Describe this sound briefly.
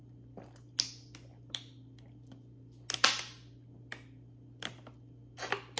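Drinking from a thin plastic water bottle: a string of short gulps and crackles of the plastic.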